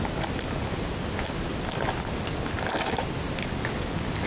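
Clear plastic wrapping around a pair of headphones crinkling and rustling as it is handled inside a carrying case. It comes in short, scattered bursts, the loudest about two and a half seconds in, over a steady hiss.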